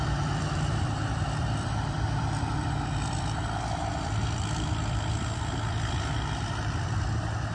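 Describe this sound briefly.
Rice combine harvester's diesel engine running steadily under load while it cuts and threshes the crop, with the rattle of its cutter and threshing machinery.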